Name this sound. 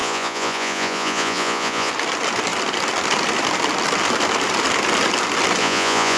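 rain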